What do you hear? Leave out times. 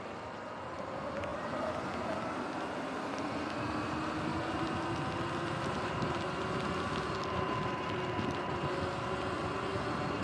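Sur-Ron electric dirt bike pulling away from a stop.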